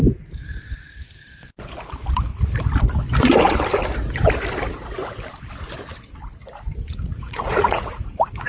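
Water sloshing and splashing around a landing net dipped in shallow lake water, starting about one and a half seconds in, with the loudest splash about a second and a half later and a few more near the end.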